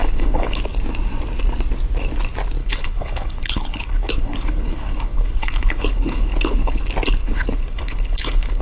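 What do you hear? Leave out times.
Close-miked chewing of a mouthful of Samyang Carbo spicy instant noodles, with many wet mouth clicks and lip smacks at an uneven pace.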